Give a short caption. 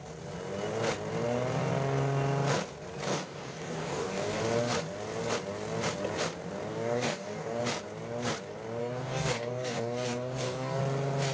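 Homemade grass chopper running while it chops grass: a motor hum whose pitch dips and recovers again and again as it takes the load, with many sharp cracks and knocks from the material being chopped.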